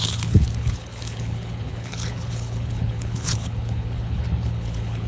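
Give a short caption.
Thumb rubbing across a dried sunflower head, loosening the seeds with scattered scratchy crackles, over a steady low drone.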